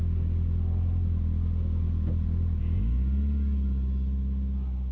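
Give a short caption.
BMW E30 rally car's engine running at low revs while the car rolls slowly.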